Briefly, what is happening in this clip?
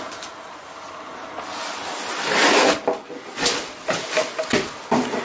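Footsteps crunching and scraping on a floor littered with debris, in irregular bursts with small clicks between them.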